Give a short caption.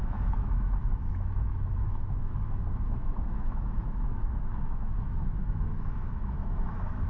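Engine and road noise inside a moving car.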